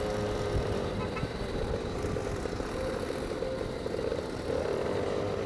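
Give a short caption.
Small goped scooter engine running at steady high revs while riding, over a constant rush of wind and road noise.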